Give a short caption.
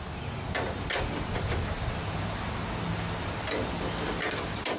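Irregular metallic clicks and knocks of hand tools working on air line fittings on a semi truck's frame, coming in short clusters of quick clicks.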